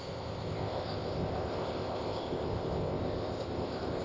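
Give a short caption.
Freight train of multilevel autorack cars rolling past.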